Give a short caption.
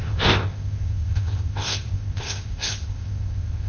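Hands rubbing and brushing over a wooden rifle stock around the fitted brass trigger guard, in a few short, irregular strokes, over a steady low hum.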